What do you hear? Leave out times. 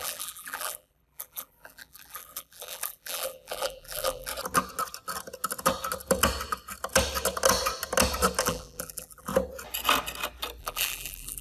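Thin steel blade scraping and prying flaking paint and rust off the corroded iron body of an antique mechanical scale: a run of short metal-on-metal scrapes and clicks.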